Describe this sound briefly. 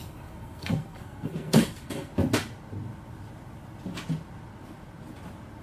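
A few short knocks and bumps from household handling.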